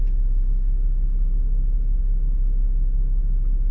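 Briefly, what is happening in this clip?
Jeep engine running low and steady as it crawls over a rocky trail: a deep, even rumble with a few faint clicks and knocks.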